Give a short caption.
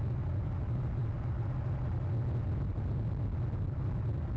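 Steady low rumble, loud and unbroken, with no distinct events.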